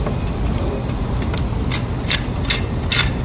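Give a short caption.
Metal spoon clinking and scraping against a frying pan while stirring dried anchovies.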